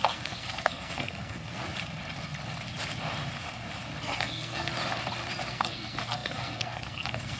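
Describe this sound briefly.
A herd of wild boar feeding: repeated grunting.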